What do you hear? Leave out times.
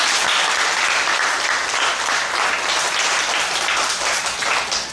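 A small audience applauding.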